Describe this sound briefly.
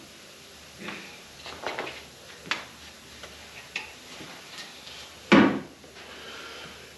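Molding sand being shoveled into a steel mold flask: scattered scrapes and knocks of the shovel against the flask.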